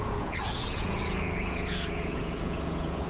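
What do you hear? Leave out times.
Go-kart engine heard from the driver's seat, running hard around the track, its pitch dropping and climbing again several times as the kart slows for corners and accelerates out of them.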